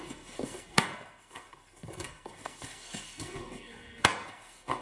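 Cardboard shipping box being opened by hand: packing tape peeled off and the flaps pulled open, with rustling and three sharp snaps of cardboard and tape.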